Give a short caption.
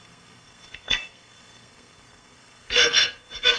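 Hand file rasping across the metal edge of a rifle butt plate clamped in a bench vise.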